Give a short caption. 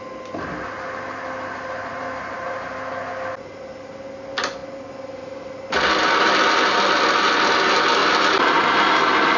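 Myford Super 7B lathe running.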